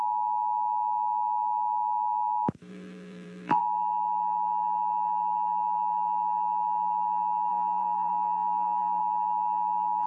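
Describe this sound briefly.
Emergency Alert System activation.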